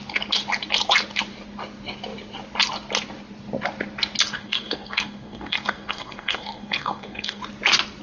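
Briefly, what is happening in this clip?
Close chewing and crunching of a fried-shrimp hand-rolled sushi.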